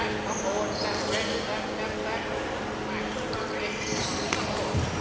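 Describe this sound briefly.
Footwork of a badminton player on a wooden hall floor: a few dull thuds of landing feet and short, high shoe squeaks, echoing in the sports hall.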